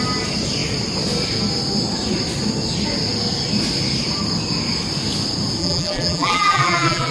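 Steady, high-pitched insect chorus of crickets or cicadas, with a short animal call that falls in pitch about six and a half seconds in.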